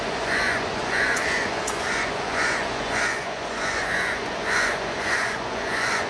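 Crows cawing over and over, about two caws a second, over a steady background rumble of an electric suburban train moving through the station tracks.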